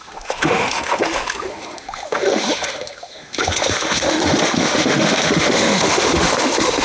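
A hooked trout, about three pounds, thrashing and splashing at the water's surface close to the bank while being played toward the net. The splashing grows louder and more continuous from about three and a half seconds in.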